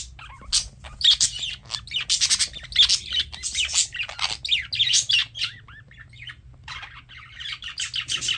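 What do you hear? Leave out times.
Pet parakeets chirping and chattering in quick runs of short, high chirps, with brief pauses between the runs.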